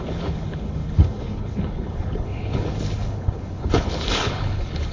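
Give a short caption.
Small waves lapping against a boat hull, with wind buffeting the microphone.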